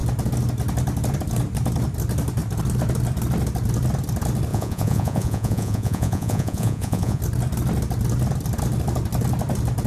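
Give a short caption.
A truck engine running steadily through its exhaust, heard loud and close at the tailpipes.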